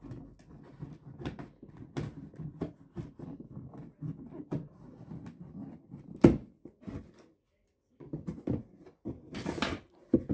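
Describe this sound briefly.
A cardboard box being opened by hand.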